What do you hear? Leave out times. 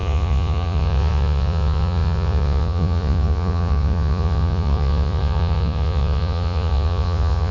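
Fiat 480 tractor's three-cylinder diesel engine running steadily under load while driving a 66-cutter rotavator through dry soil.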